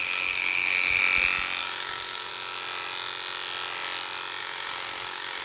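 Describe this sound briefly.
Electric dog-grooming clippers fitted with a 7F blade, running steadily as they trim the outside of a dog's ear.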